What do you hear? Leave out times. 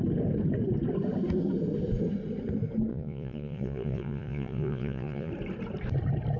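A swimmer breathing hard, picked up with the camera underwater.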